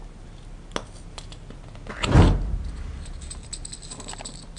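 A small plastic jar of sequins being opened and emptied: a sharp click about a second in, a louder rattle as the sequins are shaken out, then a patter of many small light clicks as they land on the slime and plastic plate.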